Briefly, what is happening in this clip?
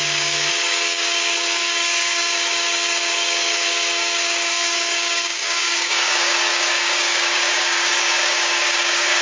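Mill-drill machining aluminium plate with an end mill: a steady spindle and motor whine over the hiss of the cut.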